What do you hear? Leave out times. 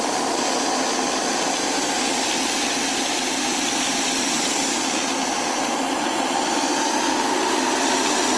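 Home-built GR-5A twin-shaft turboshaft gas turbine, built around a turbocharger and burning propane, running with a steady, loud rush of noise.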